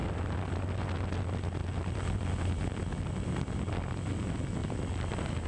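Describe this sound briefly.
Multirotor drone's electric motors and propellers running in flight: a loud, steady hum.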